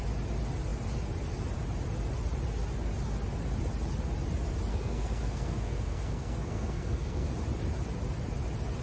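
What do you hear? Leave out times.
Steady, low rushing of churned sea water along a moving boat, with wind buffeting the microphone.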